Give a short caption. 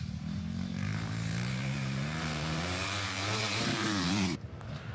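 Enduro dirt bike engines revving hard, in several surges of rising pitch that each drop away sharply as the throttle shuts or the gear changes.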